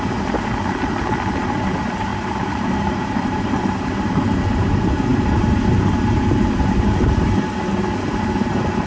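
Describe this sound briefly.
A boat's engine running steadily while under way.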